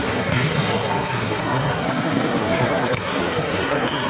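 Basketball bouncing on a hardwood gym floor, with a steady wash of room noise echoing in the large hall.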